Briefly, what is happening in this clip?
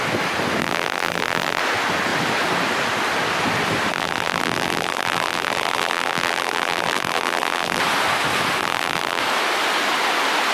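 Fast river rapids rushing: a steady, unbroken noise of whitewater.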